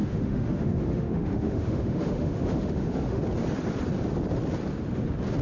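Steady, loud wind noise rushing over the microphone of a camera on a moving car, with some road noise mixed in.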